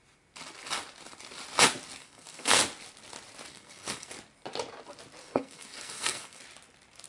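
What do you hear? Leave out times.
A thin plastic bag crinkling and rustling in irregular bursts as it is pulled off a round ceiling light fixture.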